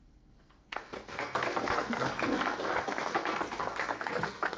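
Audience applauding: many hands clapping together, starting suddenly about a second in and dying away near the end.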